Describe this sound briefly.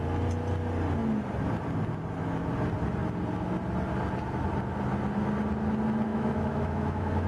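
A 1998 Ford F-250's natural-gas-fuelled V8 engine accelerating hard from a standstill, heard from inside the cab.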